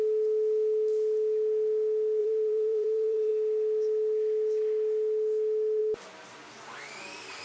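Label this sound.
tone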